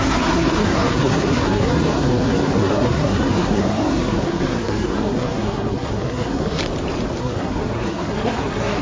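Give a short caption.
Ocean surf washing over and around shoreline rocks, with wind on the microphone.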